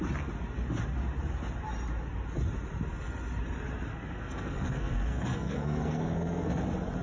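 Alfa Romeo Giulia sedan pulling away and driving past at low speed over a steady low rumble. Its engine note builds and rises slightly about four and a half seconds in as it accelerates by.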